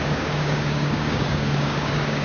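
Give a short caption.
Motorboat's engine running steadily with a constant low hum, under an even rushing noise of water and wind.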